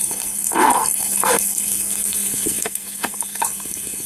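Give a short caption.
Sliced onion, garlic and curry leaves sizzling in hot oil in a small frying pan on a portable gas stove, with a steady hiss. A steel spoon scrapes and clicks against the pan now and then as it stirs.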